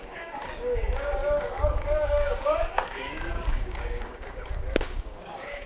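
Ballpark ambience: faint voices of fans calling out over a low rumble, with two sharp clicks. The second click, about four and a half seconds in, is the pitch popping into the catcher's mitt.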